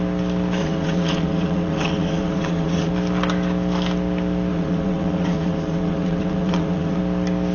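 Steady electrical hum with a few faint, scattered light ticks.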